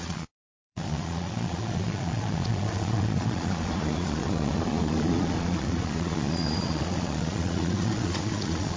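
Steady low outdoor background rumble with no clear single source, cut to total silence for about half a second roughly half a second in.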